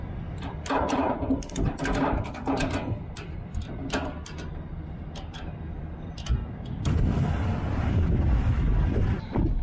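Ratchet strap being cranked tight over a load of steel pipe: a run of sharp ratchet clicks, two or three a second, for a few seconds. Near the end a steady rushing noise takes over.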